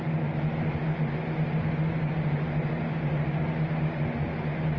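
Steady machine hum: one constant low tone under an even hiss, unchanging throughout.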